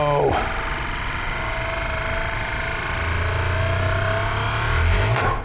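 Euler's disk whirring on its mirror base as its spin dies away, the low whir growing louder until the disk comes to rest with a sudden sharp clack about five seconds in.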